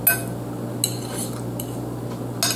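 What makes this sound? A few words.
fork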